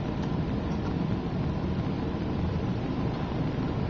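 Steady room noise, a constant low rumble and hiss at an even level, with a few faint taps of laptop keys.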